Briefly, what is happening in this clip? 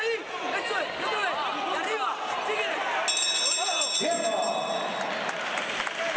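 Spectators shouting and calling out, many voices overlapping.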